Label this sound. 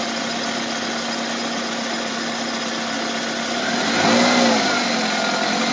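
car engine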